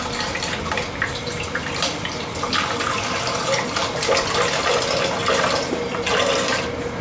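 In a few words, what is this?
pouring water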